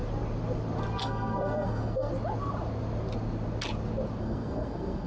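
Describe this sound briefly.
Padel ball struck by solid paddles during a rally.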